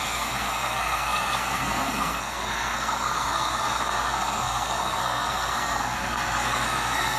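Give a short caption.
Wagner heat gun running steadily, its fan and hot-air blast making an even hiss as it shrinks blue PVC wrap over a battery pack.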